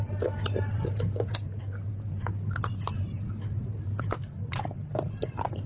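Close-up biting and crunching of brittle baked clay pot and slate pencil pieces: irregular sharp cracks and crumbles, several a second at times, over a steady low hum.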